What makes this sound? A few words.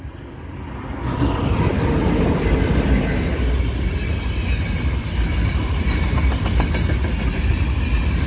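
freight train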